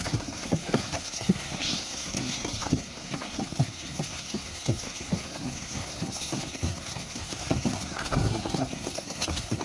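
A troop of monkeys scrambling over a car's open boot and the dry leaf litter around it, making irregular light taps, knocks and rustles, with a louder thump about eight and a half seconds in.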